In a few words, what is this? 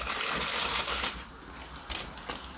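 tissue paper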